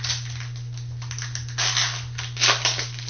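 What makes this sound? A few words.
card pack wrapper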